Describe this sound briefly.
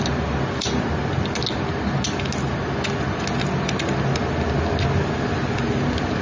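Scattered small metallic clicks and taps as a stainless-steel watch case.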